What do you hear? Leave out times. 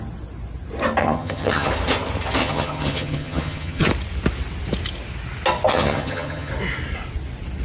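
Insects chirring steadily at a high pitch, with scattered knocks and rustles from someone moving around and handling things.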